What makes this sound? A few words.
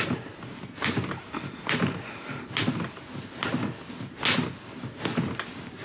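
bed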